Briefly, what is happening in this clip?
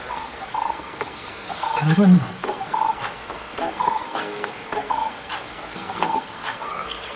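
Steady high-pitched insect drone with scattered chirping calls.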